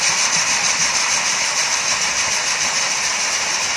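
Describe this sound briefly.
Ground firework set piece spraying sparks, hissing steadily.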